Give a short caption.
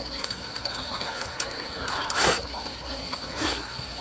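Close-up eating mouth sounds: small clicks and smacks.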